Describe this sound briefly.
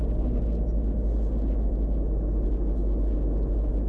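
Chip-tuned Škoda Octavia 1 1.9 TDI four-cylinder turbodiesel running steadily under way, heard from inside the cabin with a heavy low road rumble.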